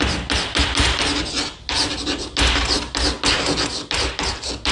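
Chalk writing on a chalkboard: a run of short scratchy strokes as a name is written out.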